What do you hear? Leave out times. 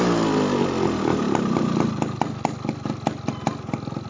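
Yamaha RX135's two-stroke single-cylinder engine revved in quick repeated throttle blips, its pitch rising sharply and falling back over and over.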